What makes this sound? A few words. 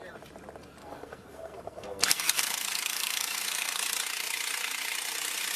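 vehicle engine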